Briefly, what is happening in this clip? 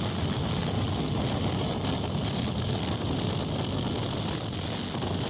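Motorcycle running at steady cruising speed, with wind buffeting the camera microphone.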